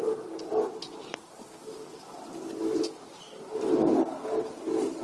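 Low cooing calls of doves, repeated in short phrases over and over, with one sharp click about a second in.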